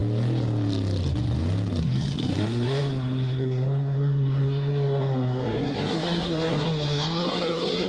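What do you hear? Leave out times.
Mud truck engine revving hard as the truck drives through a deep mud pit.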